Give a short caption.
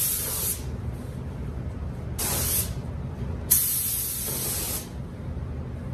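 Compressed-air paint spray gun hissing steadily as colour is laid on the truck cab's interior.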